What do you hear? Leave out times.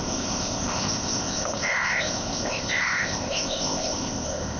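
Crows cawing: short harsh calls scattered through.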